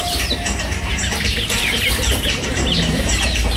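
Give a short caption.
A flock of young chickens peeping and clucking: many short, high, falling chirps, overlapping and repeated.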